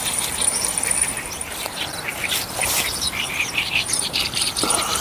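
Early-morning outdoor ambience: birds chirping on and off over a steady, high-pitched insect trill, with a few faint clicks.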